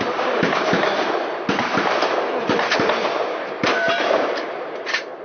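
A string of gunshots roughly a second apart, fired at steel targets, with the metallic clang of the steel plates ringing after the hits.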